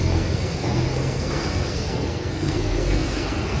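Outdoor street ambience with a low, uneven rumble.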